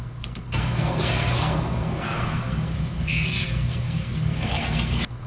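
A road bike being pulled by a bungee cord hooked to the bottom of its front wheel and rolling a short way across a hard floor, with clicks and handling noise over a low room hum. The sound cuts off suddenly a little before the end.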